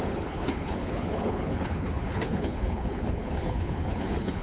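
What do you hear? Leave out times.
A South Western Railway Class 444 Desiro electric multiple unit running along the tracks, with a steady whine from its traction equipment and the clickety-clack of wheels over rail joints.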